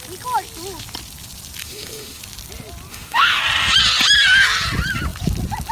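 Children's voices calling, then a loud, high-pitched shriek about three seconds in that lasts a second or so.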